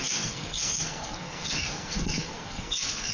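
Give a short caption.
A flock of small birds chirping rapidly and continuously in a tree, many short high-pitched calls overlapping.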